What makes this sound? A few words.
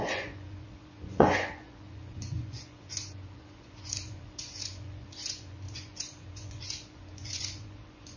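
vegetable peeler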